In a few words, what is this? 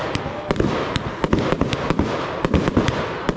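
fireworks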